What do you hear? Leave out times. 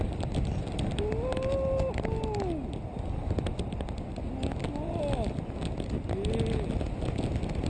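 Strong wind buffeting the action camera's microphone in paragliding flight as the tandem wing is put into turns. Over it come several drawn-out vocal cries that rise and fall in pitch.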